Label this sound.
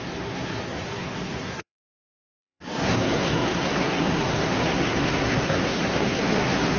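dam spillway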